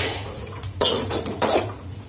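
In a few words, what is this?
spatula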